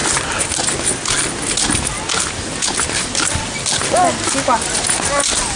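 Footsteps on a gritty paved path, crisp steps at an even walking pace of about two a second, with faint voices in the background during the second half.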